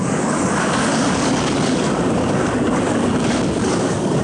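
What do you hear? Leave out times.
Freight cars of a long CSX train rolling slowly past at close range.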